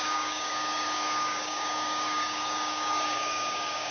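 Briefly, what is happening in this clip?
Conair handheld hair dryer blowing on its low setting.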